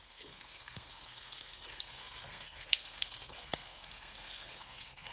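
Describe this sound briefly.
Water falling and trickling, a steady splashing haze with scattered droplet clicks.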